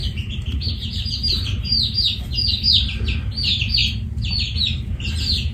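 Baby chicks peeping: a steady run of short, high, falling peeps, several a second.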